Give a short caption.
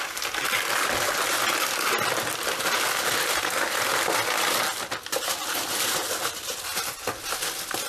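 Plastic courier mailer and bubble wrap being torn open and handled: loud, continuous crinkling and rustling.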